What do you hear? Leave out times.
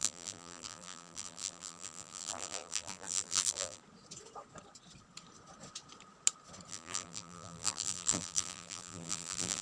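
Handling noises from a lightweight tripod with aluminium legs and plastic joints: irregular clicks, clacks and light knocks as its legs are spread and its plastic locks and centre column are worked on a desk.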